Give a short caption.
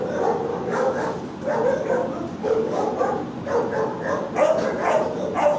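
Several shelter dogs in nearby kennels barking and yipping over one another without a break, with a few louder barks standing out.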